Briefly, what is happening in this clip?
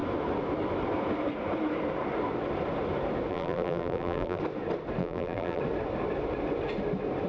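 London Underground D stock train running at speed, heard from inside the carriage.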